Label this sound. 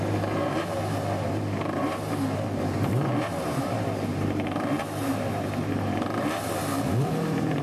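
sidecar engine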